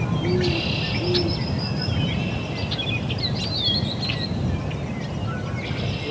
Nebraska, USA - Countryside in Nebraska, at the end of the day...
Birds singing, cows and bulls in a field in background. Recorded around a pound in the countryside of Nebraska (USA), at the end of the day. Sound recorded by a MS setup Schoeps CCM41+CCM8 Sound Devices 788T recorder with CL8 MS is encoded in STEREO Left-Right recorded in may 2013 in Nebraska, USA.